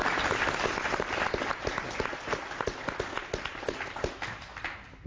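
Applause: many hands clapping, dense at first, then thinning and fading out over about five seconds.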